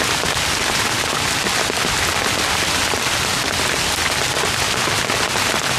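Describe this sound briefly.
Steady rain falling, an even hiss with many separate drop hits close by.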